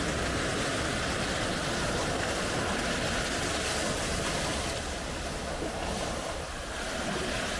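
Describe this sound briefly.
Small sea waves breaking in the shallows and washing up over dark sand and rounded rocks, a continuous rushing wash.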